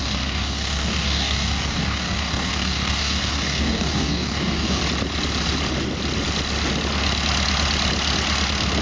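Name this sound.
light aircraft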